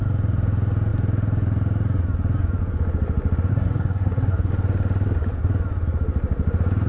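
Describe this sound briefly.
Motorcycle engine running while riding, its pitch shifting up and down several times as the throttle changes.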